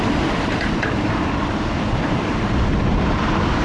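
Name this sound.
wind noise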